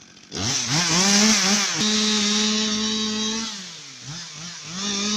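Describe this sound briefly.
Two-stroke chainsaw revving up and down in repeated bursts, with stretches held at a steady speed while cutting, as branches are taken off a felled spruce.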